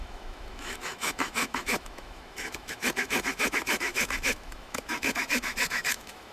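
Swiss Army knife reamer being twisted back and forth into a wooden stick to bore a hole. It makes rapid rasping, scraping strokes in three bouts with short pauses between them.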